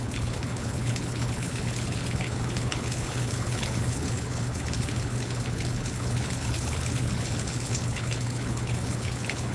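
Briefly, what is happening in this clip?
Moderate rain falling steadily, with many separate drops ticking on nearby surfaces, over a steady low hum.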